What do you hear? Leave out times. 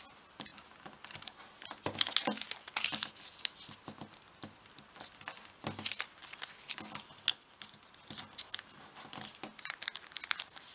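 A square of origami paper being folded and creased by hand: irregular crinkling and rustling, with sharp little crackles as fingers press and run along the folds.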